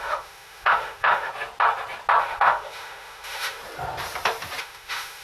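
Chalk tapping and scraping on a blackboard as numbers are written: five sharp taps roughly half a second apart, then only faint ticks.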